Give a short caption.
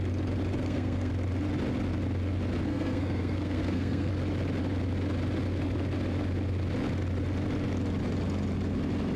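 Yakovlev Yak-50's nine-cylinder radial engine and propeller running steadily and loud, heard inside the cockpit during aerobatic flight.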